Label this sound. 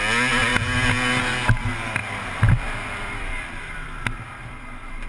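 dirt bike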